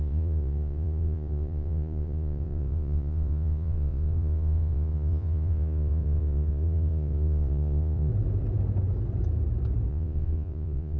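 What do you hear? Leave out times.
Car driving along a road, heard from inside the cabin: a steady low rumble of engine and road noise, its low hum shifting up and down in pitch a few times as the speed changes.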